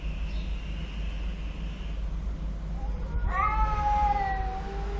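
Street cats yowling in a face-off before a fight: a thin, high, drawn-out whine over the first two seconds, then a long caterwaul starting about three seconds in that rises sharply and slowly slides down in pitch. A steady low rumble runs underneath.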